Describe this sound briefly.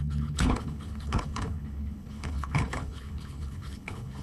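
Chopsticks stirring and scraping scrambled egg in a small frying pan, a rapid run of light scrapes and ticks against the pan.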